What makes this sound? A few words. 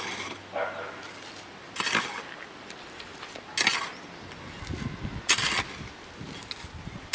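hoe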